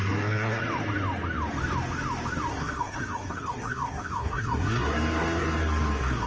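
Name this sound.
siren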